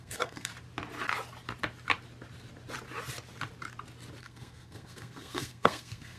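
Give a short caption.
Utility knife blade laid flat and scraped across a thick book board in a series of short strokes, shaving off the fibres raised around hand-drilled holes.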